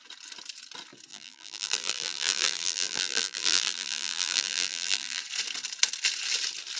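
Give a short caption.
Plastic shrink-wrap being peeled and crinkled off a DVD case.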